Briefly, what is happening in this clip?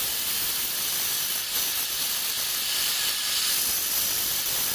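Band saw ripping a thick wooden beam, the blade cutting with a steady high hiss.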